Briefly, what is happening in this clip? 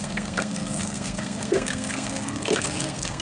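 Water pouring from a watering can onto loose garden soil around a freshly planted tomato, a steady soft trickle.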